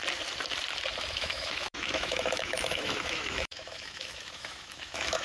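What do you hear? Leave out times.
Bicycle tyres crunching over a gravel trail, a steady dense crackle of small stones.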